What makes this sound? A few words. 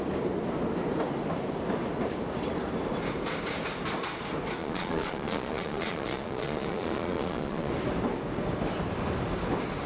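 subway train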